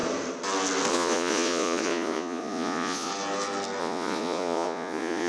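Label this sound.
race car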